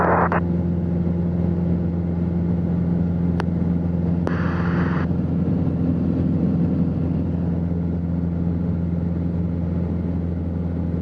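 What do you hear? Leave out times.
Piper Warrior's four-cylinder Lycoming engine and propeller droning steadily at full climb power, heard inside the cockpit. Two brief bursts of hiss cut in over it.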